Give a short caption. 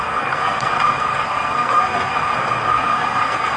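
HO scale model coal train's hopper cars rolling along the track, with a steady high hum and irregular sharp clicks as the metal wheels cross the rail joints.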